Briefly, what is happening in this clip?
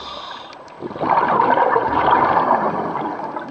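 Scuba regulator breathing heard underwater.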